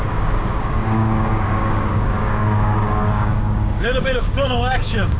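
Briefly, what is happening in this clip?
Car engines with tuned exhausts accelerating and easing off in a road tunnel, heard from inside a car over steady road noise, the engine pitch climbing and dropping several times through the gears.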